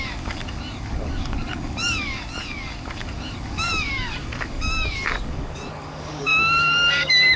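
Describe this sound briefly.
Birds calling.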